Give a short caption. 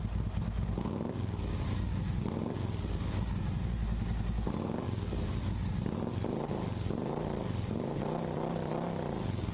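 2021 Harley-Davidson Road Glide Special's Milwaukee-Eight 114 V-twin, fitted with a Feuling 465 Reaper cam and a Khrome Werks 2-into-2 exhaust, idling steadily.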